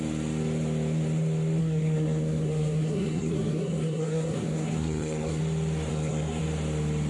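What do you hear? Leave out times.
Kawasaki ZX25R's 249 cc inline-four engine idling steadily through an aftermarket Corse full-system exhaust.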